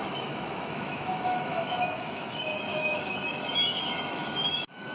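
Southeastern Class 395 Javelin electric train at the platform, its equipment giving a steady rumble with a high whine of several fixed tones, and a few short high squeals about one and a half to two and a half seconds in. The sound drops out briefly about four and a half seconds in.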